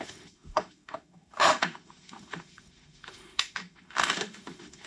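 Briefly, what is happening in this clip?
Metal hand tools and steel bolts clinking and clicking against an electric motor's end bell as it is worked on.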